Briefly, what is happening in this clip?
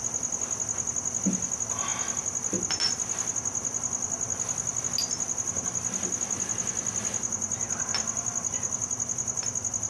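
A steady high-pitched whine with a fine, even pulse runs under everything. A few light clicks and clinks come from the crankshaft main-cap bolts and tools being handled.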